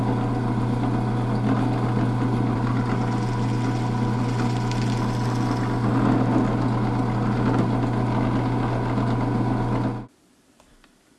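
Benchtop drill press running steadily with a low motor hum as its bit bores a cavity into a carved wooden lure body. The sound cuts off abruptly about nine and a half seconds in.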